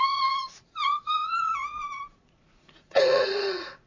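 A woman's voice making two long, high-pitched squeals, then a lower, breathy moan that falls in pitch near the end.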